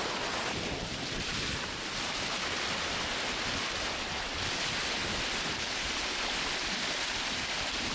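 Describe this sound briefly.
Water rushing and splashing along the hull of a Najad 390 sailing yacht as its bow wave foams past under sail, with wind buffeting the microphone throughout. A steady wash of noise.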